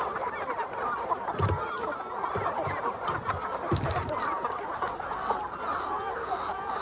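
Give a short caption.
A large flock of free-range chickens clucking as they crowd in to feed.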